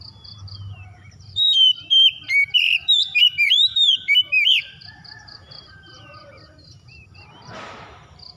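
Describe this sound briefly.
Oriental magpie-robin singing loud bouts of rapid, varied whistled phrases, four bouts with short pauses between them. In the pauses a faint, evenly pulsed high trill repeats.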